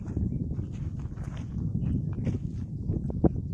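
Wind buffeting a phone's microphone, a steady low rumble with light scattered crackles.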